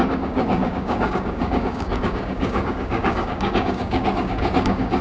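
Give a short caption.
Ex-LMS 3F 'Jinty' 0-6-0 steam tank locomotive hauling a short train of freight wagons, getting steadily louder as it approaches, with the clatter of wheels and wagons.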